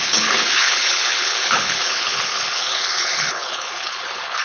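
Sliced onions, tomato and green chillies sizzling in hot oil in a metal kadai, the onions frying towards brown. A steel spatula clicks against the pan about a third of a second in and again near two seconds, and the sizzle dims a little after about three and a half seconds.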